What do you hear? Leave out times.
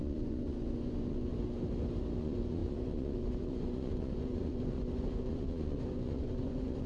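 Honda CBR1000RR inline-four engine running at a steady cruise, heard from the rider's helmet under a dense low rush of wind.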